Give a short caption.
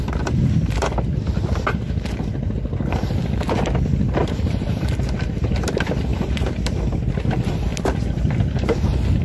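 Footsteps on a bamboo-slat walkway.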